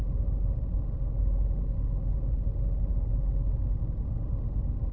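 Steady low rumbling noise with a faint hum that cuts off suddenly near the end.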